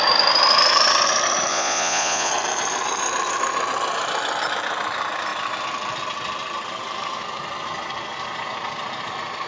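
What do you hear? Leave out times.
Class 20 diesel engine sound played from a model locomotive's DCC sound decoder: the English Electric engine running with its high turbocharger whistle. The whistle dips slightly.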